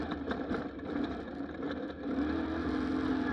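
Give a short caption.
Off-road desert race vehicle's engine running hard, its pitch rising and falling as the revs climb and drop, with frequent sharp knocks throughout.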